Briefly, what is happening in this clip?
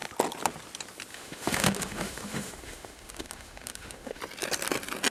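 Boots crunching through snow at a walking pace, with a loaded plastic sled scraping along the snow track behind.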